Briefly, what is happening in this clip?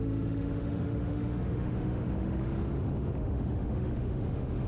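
Aprilia Tuono V2's V-twin motorcycle engine running under way.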